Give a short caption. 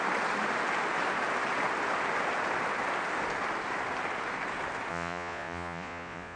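Concert audience applauding.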